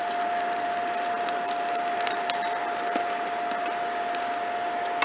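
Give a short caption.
Coal forge fire burning under a steady air blast: a constant whine and rush of air, with scattered crackles and pops from the coals.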